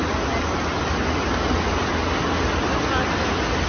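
FlowRider surf machine's sheet of rushing water, a loud steady rush with a deep rumble underneath.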